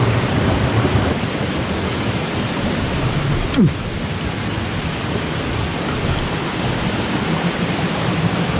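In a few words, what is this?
waterfall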